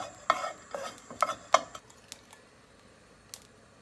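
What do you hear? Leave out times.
A wooden spoon stirs seasoning sauce in a ceramic mug, with quick light clinks.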